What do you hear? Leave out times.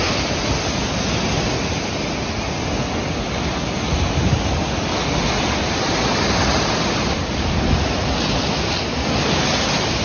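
Rough sea surf breaking in a steady wash of noise, with strong wind buffeting the microphone.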